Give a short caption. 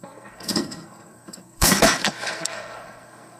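A single shotgun blast at a flying clay target.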